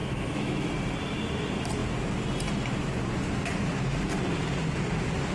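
Small unipolar stepper motor running at low speed, a steady low hum, with a few faint scattered clicks.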